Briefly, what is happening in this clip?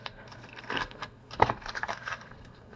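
Foil wrapper of a block of cream cheese crinkling as it is peeled open by hand, in irregular short crackles.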